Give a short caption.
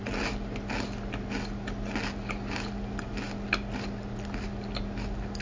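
A Ruffles ridged potato chip being bitten and chewed close to the microphone.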